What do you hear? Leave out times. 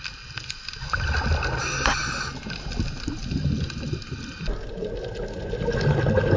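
Underwater sound.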